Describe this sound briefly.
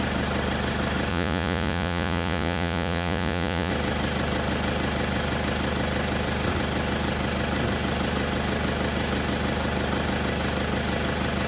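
Vehicle engine idling steadily, a constant low hum.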